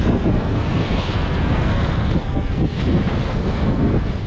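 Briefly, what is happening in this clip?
Wind buffeting an action camera's microphone while skiing downhill at speed, a steady deep rumble.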